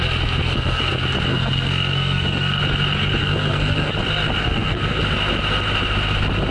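Engine of a moving vehicle running steadily, heard from the cab through an open window, with road and wind noise and a steady high whine over it.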